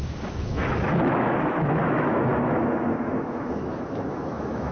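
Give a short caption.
A loud peal of thunder rumbling over rain.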